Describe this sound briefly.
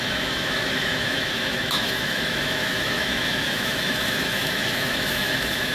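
Food stir-frying in a wok over a high gas flame: a steady roar of burner and sizzling, with a metal ladle knocking and scraping against the wok a few times.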